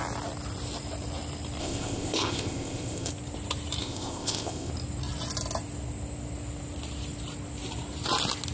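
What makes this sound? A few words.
drink can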